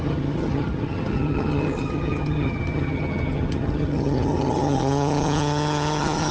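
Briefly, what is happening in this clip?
Ferrari Testarossa's flat-12 engine heard from inside the cabin while driving, over steady road noise.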